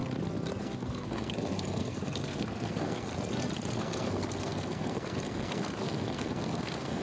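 A steady engine drone mixed with street noise.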